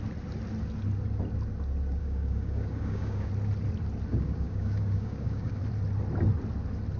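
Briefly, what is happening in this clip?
Boat engine running with a steady low hum, wind buffeting the microphone, and a few short thumps.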